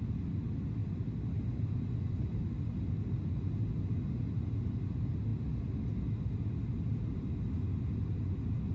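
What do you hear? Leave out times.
Cabin noise of a Boeing 737-700 on final approach with its flaps extended: a steady low rumble of the CFM56 engines and the airflow over the airframe.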